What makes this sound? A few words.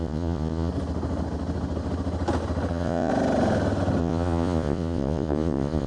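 motorcycle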